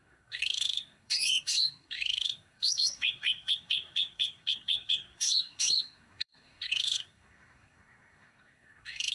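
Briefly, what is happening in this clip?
Cucak ranting, a leafbird, giving its loud fighting call to a rival.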